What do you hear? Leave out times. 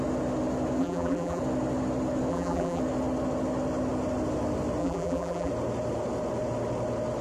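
Tractor-driven wheat thresher running under load while threshing wheat: a loud, steady mechanical hum from the machine and the tractor driving it, with a few held tones and no breaks.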